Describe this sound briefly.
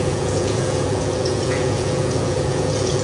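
A metal spatula scrapes and clinks against a frying pan as food is stir-fried on a gas stove, in scattered strokes over a steady background hum.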